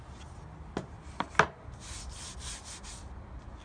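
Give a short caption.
Hands rubbing and pressing leather down onto a pine paddle strop on a wooden workbench. A series of short brushing strokes is heard, with several sharp knocks of the wood against the bench.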